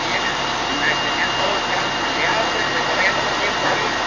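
Fire engine running steadily at the scene, with a thin steady high tone over it, and indistinct distant voices.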